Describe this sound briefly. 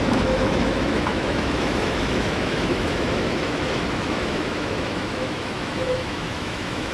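Trams, the Tatra T4SU among them, rolling through a curved junction with a steady rumble of wheels on rail and a few brief wheel squeals.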